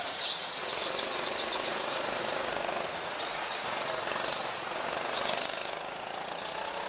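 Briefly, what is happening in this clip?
Go-kart engine heard from on board, its note rising as it accelerates down each straight and dropping away into each corner, over and over through the lap. High squeals come in through the turns, typical of tyres sliding on a smooth indoor track surface.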